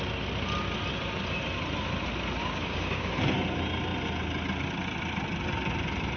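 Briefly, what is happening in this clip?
Sonalika DI 750 tractor's diesel engine running steadily, with a couple of brief knocks.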